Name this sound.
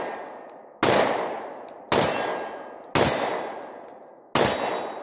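pistol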